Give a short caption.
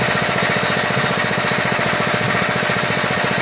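Small gasoline engine driving a fish-feed pellet machine, running steadily.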